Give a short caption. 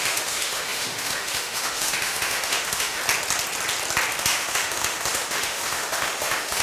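Audience applauding, many hands clapping together.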